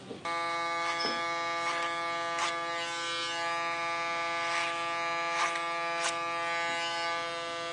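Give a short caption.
Electric hair clippers buzzing steadily as they cut the hair at the nape of the neck short, with scattered light clicks.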